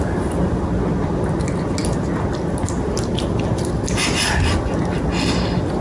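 A poodle quietly chewing a piece of soft sweet potato cake: faint, scattered small clicks, with two slightly louder soft bursts about four and five and a half seconds in.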